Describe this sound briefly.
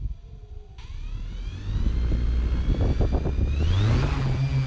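Quadcopter drone's electric motors and propellers spinning up, their whine rising in pitch in steps.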